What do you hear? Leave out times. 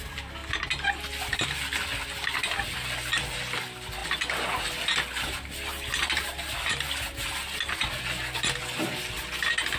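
A plastic scrub brush scrubbing a wet wire bird cage and its plastic tray: quick, irregular scraping and rattling of the wire mesh, with water splashing.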